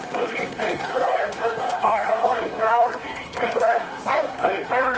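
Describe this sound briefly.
A race caller's voice over the track's public-address system, calling a harness race in an almost unbroken stream of speech.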